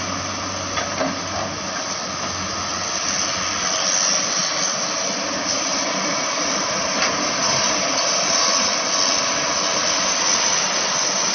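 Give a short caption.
Diesel engines of an excavator and dump trucks running steadily, with a low hum that comes and goes several times.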